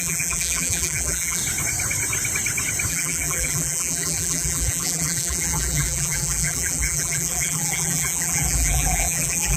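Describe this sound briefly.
Steady, high-pitched chorus of forest insects, with faint bird calls now and then.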